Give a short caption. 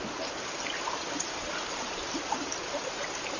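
Steady rain: an even hiss with many sharp, irregular drop ticks scattered through it.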